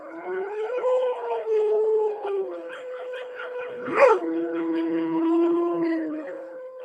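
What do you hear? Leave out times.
A husky howling along with a pack of wolves howling on a television: several long howls rising and falling at once at different pitches.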